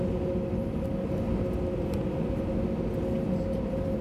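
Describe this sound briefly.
Cabin noise of an Airbus A321-200 taxiing: the engines run steadily at idle with a constant hum and a steady whine, over a low rumble from the rolling wheels.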